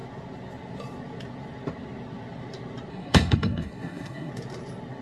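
Kitchen handling noises: a few light taps, then a single heavy thump about three seconds in, over a steady low hum.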